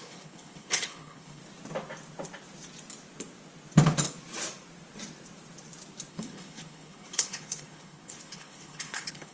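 Metal parts and bolts clinking and knocking against a motorcycle engine's casing as they are handled and fitted, in scattered irregular clicks, with one louder knock about three and a half seconds in.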